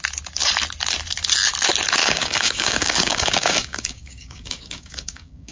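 Foil wrapper of a Magic: The Gathering Modern Horizons booster pack being torn open and crinkled: a dense crackling tear starting about half a second in and lasting about three seconds, then only faint handling.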